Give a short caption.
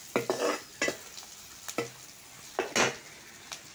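A spatula stirring and scraping spices frying in oil in a kadai. It makes irregular scrapes and clinks against the pan.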